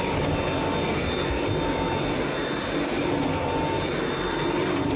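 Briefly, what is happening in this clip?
Dyson V7 cordless stick vacuum running steadily while pushed back and forth over carpet, a constant rushing with a steady high whine from the motor. A few brief knocks stand out over it.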